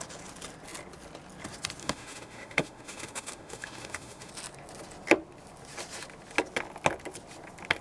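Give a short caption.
Plastic clicks and knocks as an Infiniti G35 sun visor's mounting bracket and its retaining clip are worked loose from the headliner. The clicks are irregular.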